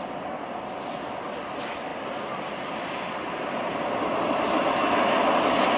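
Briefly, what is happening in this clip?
JR Freight EF210 electric locomotive (EF210-127) hauling a freight train of tank wagons as it approaches.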